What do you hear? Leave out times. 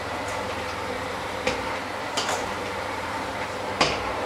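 Electric hand mixer running steadily in a stainless steel bowl, its beaters knocking sharply against the metal several times.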